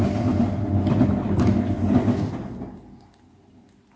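Castor CX342 front-loading washing machine in its 70° main wash: the drum motor hums steadily as the wet laundry tumbles. The drum stops about three seconds in, and the sound dies away to near silence.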